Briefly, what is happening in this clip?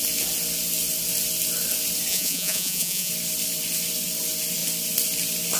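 Food sizzling and splattering on a grill pan over a portable gas stove: a steady hiss. Under it runs a steady low hum.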